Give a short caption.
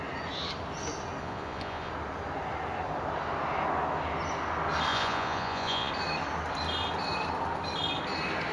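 Birds calling at dawn: scattered short chirps.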